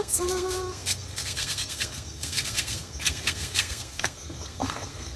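A woman sings two short held notes, then comes a run of quick, scratchy scrubbing strokes with a few knocks as she washes her shoes by hand.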